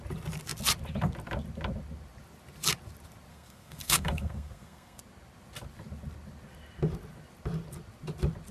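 A tabby cat gnawing and tearing at the torn paper and splintered wooden frame edge of a papered sliding door, making irregular crunches and crackles, about one a second.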